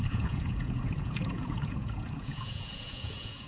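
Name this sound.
scuba regulator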